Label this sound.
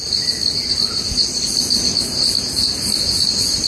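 insects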